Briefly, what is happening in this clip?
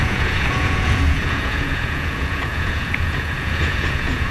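Steady wind noise buffeting the microphone of a camera on a moving bicycle, a low rumble that swells and eases with the airflow.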